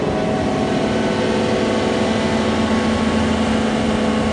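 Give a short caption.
Caterpillar compact track loader's diesel engine running steadily while it pushes and grades loose soil with a box blade.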